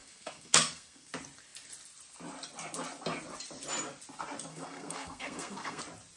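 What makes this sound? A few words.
batter stirring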